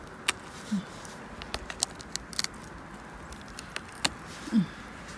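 Scattered sharp clicks and snaps with light rustling, from twigs and forest litter being handled or stepped on while picking mushrooms. Two short low hums from the forager come about half a second in and near the end.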